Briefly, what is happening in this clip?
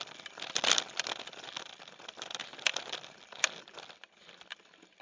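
Specialized Stumpjumper mountain bike rolling over a rough dirt, gravel and leaf-strewn trail, picked up through its frame-mounted camera: constant irregular rattling and sharp metallic clicks with tyre crunch.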